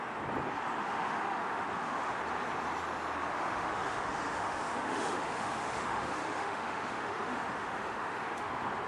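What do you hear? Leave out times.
Boeing 777-300ER's twin GE90 turbofan engines at high thrust on the runway.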